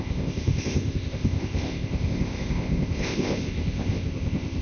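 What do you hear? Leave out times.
Steady running rumble of a locomotive-hauled passenger train, heard from inside the coach: the carriage's wheels rolling on the rails, with a few faint clicks.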